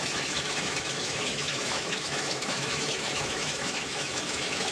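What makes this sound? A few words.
shower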